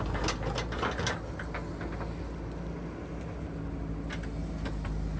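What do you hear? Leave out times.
A JCB backhoe loader's diesel engine runs steadily.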